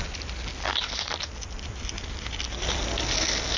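Masking tape being peeled slowly off a spray-painted acrylic sheet, the tape crinkling faintly, with sharper crackles about a second in and again near the end.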